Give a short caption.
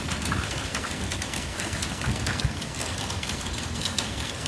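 Heavy rain pouring steadily in a thunderstorm.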